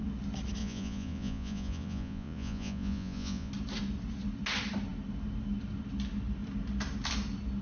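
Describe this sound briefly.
Steady low machine hum of plant-room ventilation equipment, with scattered small clicks and taps from handling a pen and papers at a desk.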